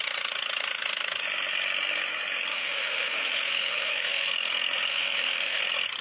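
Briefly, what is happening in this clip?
Small electric motor and gearbox of a toy tractor running steadily with a high whirring whine.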